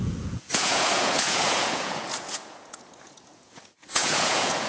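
Two 12-gauge pump-action shotgun shots about three and a half seconds apart, each echoing away over a second or two. A few short clacks fall between the shots as the pump action is worked.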